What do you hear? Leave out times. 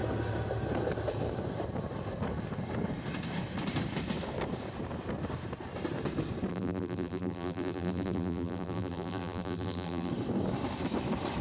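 EMD GT22 diesel-electric locomotive under way, its engine droning and its wheels clattering over the rails.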